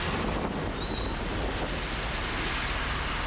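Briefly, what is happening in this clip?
Steady wind buffeting the microphone of a motorcycle being ridden along a road, with the bike's running engine and road noise underneath.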